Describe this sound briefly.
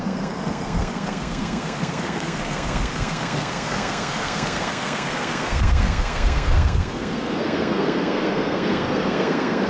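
Rocky stream water rushing steadily over stones.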